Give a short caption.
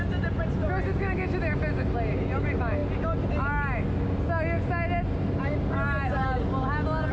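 Steady drone of a small propeller plane's engine heard inside its cabin, with voices talking over it.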